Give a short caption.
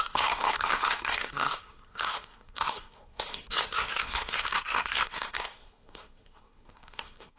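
A person biting and chewing raw chili peppers.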